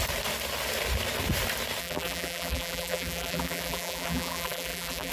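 Steady patter of light rain, with a few sharp clicks and knocks and low bumps from hands on the metal bars of a pen as someone climbs over.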